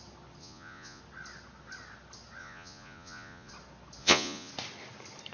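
A bow shot about four seconds in: a sharp snap as the string is released, with a smaller knock about half a second later. Before it there are only faint repeated bird chirps and insect ticking.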